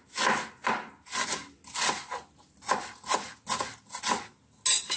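Kitchen knife slicing an onion on a plastic cutting board: a run of short taps as the blade meets the board, about two a second. The last two taps near the end are louder.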